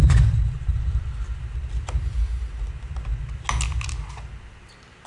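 Small clicks, taps and rattles of a nut driver and loose plastic and metal parts being worked on a Stihl MS250 chainsaw's air filter base, over a steady low hum that drops out briefly near the end.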